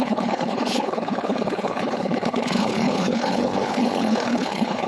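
2001 Yamaha 5 hp two-stroke outboard engine running unevenly as it starts to die, kept alive by carb cleaner sprayed into the intake manifold; its speed wavers in the middle. Running on the spray points to a fuel restriction in the carburetor.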